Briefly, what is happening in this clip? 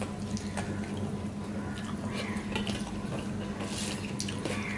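Wet squishing and smacking of fingers mixing rice with curry on a steel plate, with chewing and scattered short clicks, over a steady low hum and hiss.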